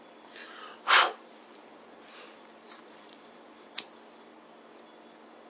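A person sneezing once, loudly, about a second in, with a short breathy intake just before it. Two faint sharp clicks follow a couple of seconds later.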